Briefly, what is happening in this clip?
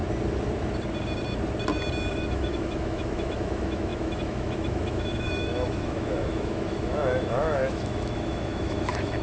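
Steady background hum made of several held tones.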